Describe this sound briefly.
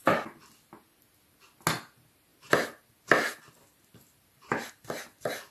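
Kitchen knife chopping carrot on a wooden cutting board.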